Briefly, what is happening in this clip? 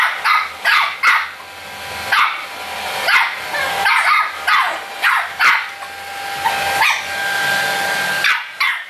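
Hair dryer blowing with a steady whir and a held whine.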